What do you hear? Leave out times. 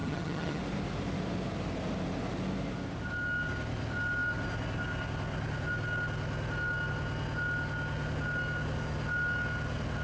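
Komatsu Innovative Autonomous Haulage Vehicle, a giant cabless mining dump truck, running and moving slowly with a steady low hum.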